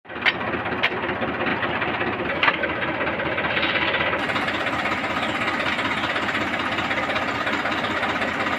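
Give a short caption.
Tractor diesel engine running steadily.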